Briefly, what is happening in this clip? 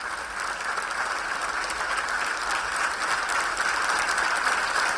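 Theatre audience applauding.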